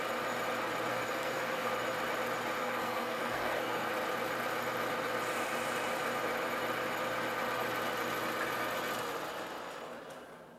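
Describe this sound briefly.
Metal lathe running at a steady speed while a cutting tool cleans up the shoulder of a turned part.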